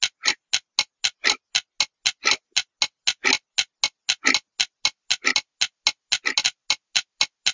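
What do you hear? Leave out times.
Steady clock-like ticking.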